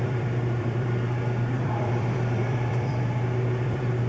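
Steady low hum with a faint even hiss: room tone, with no other sound standing out.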